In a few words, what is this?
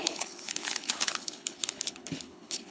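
foil wrapper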